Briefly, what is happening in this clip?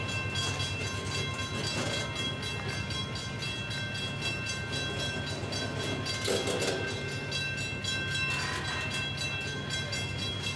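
Loaded coal gondolas rolling slowly past at a crawl on an uphill grade: a steady rumble of steel wheels on rail with a thin high-pitched ringing, and occasional clanks and knocks.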